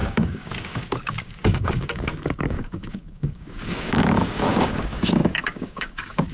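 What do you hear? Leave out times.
Fishing from a kayak: a baitcasting reel being cast and cranked, with handling noise, water against the hull and a few sharp clicks and knocks in the first part.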